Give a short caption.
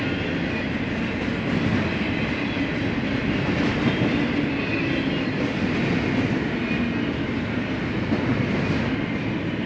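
Westbound BNSF freight train led by locomotive 5147 passing.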